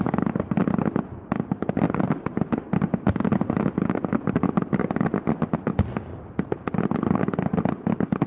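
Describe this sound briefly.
Daylight aerial fireworks display: a dense, almost unbroken barrage of rapid bangs and crackling shell bursts, starting abruptly after a short lull and dipping only briefly a few times.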